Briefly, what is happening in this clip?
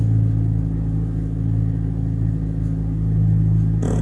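A steady low hum, like a running motor or appliance, goes on throughout.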